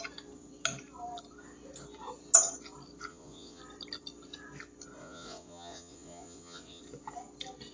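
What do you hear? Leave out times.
A metal fork clinking and scraping against a glass plate while eating, in scattered sharp clicks.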